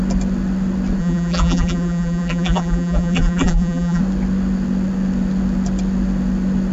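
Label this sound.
computer keyboard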